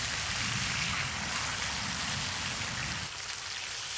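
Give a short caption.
Pork belly sizzling and spitting fat on a hot cast-iron cauldron lid, a steady crackling hiss.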